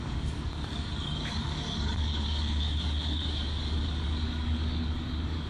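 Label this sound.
engine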